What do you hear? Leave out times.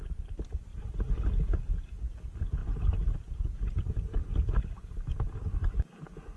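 Water splashing and dripping from a double-bladed paddle's strokes as an inflatable kayak is paddled.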